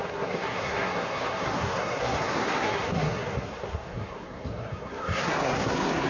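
Small waves breaking and washing up the beach. A swell comes about halfway through and a louder one near the end, then it eases off.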